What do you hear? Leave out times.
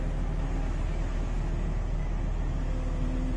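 Heavy diesel engines running steadily: a Volvo EC950E crawler excavator digging and swinging rock beside a BelAZ mining dump truck. An engine tone swells and fades as the excavator works.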